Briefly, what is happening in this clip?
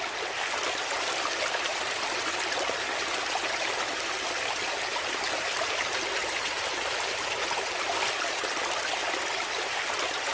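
Brook water running and splashing over rocks in a small cascade: a steady, unbroken rush, bright and splashy with little deep rumble.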